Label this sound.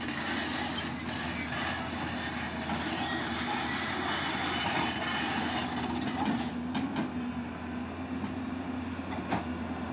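excavator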